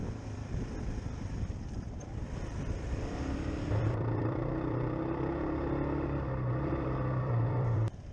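Kawasaki KLR 650's single-cylinder engine running under way on a dirt track. The engine note steadies and gets louder about three and a half seconds in, then drops away abruptly near the end.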